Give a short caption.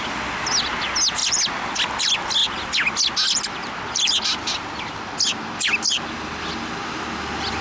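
Eurasian tree sparrows chirping.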